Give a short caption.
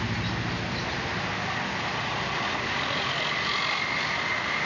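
Bus diesel engine running as the bus pulls away.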